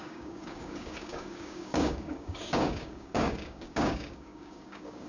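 Wooden loaf mold filled with freshly poured cold-process soap batter tapped down on a hard surface: four thumps a little under a second apart, starting about two seconds in. Tapping down settles the batter and knocks out air bubbles.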